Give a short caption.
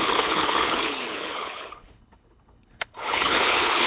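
Greenworks 40V battery-powered 12-inch electric chainsaw.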